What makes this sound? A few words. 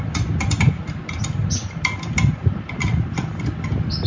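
wrench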